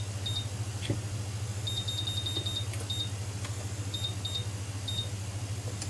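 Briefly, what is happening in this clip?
Short high-pitched key beeps from a printer's control panel as its buttons are pressed to step through the setup menus: single beeps and pairs.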